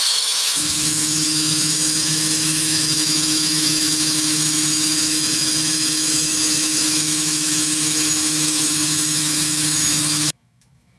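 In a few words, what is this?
power saw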